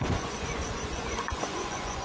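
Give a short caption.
Background insects chirping, a fast, even pulsing high note that carries on steadily, with a few soft low thumps and a couple of sharp clicks.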